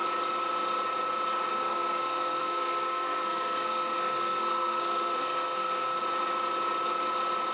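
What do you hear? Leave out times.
Milling machine spindle running steadily with a drill bit, drilling holes in a dividing plate held on a dividing head.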